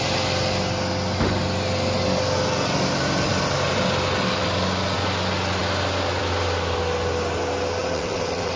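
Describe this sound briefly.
Sonalika DI 750 tractor's diesel engine running steadily while hauling a trailer loaded with sand, its pitch wavering slightly.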